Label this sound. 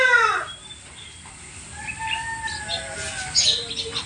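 rooster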